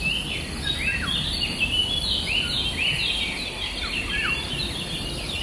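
Many small birds chirping at once, a dense run of short rising-and-falling calls, over a steady high insect buzz.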